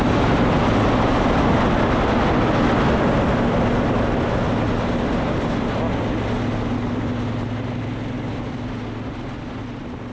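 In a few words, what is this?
vehicle engine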